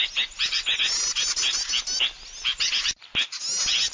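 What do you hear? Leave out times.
Small-bird lure call (pikat): dense, rapid chirping and twittering of small birds.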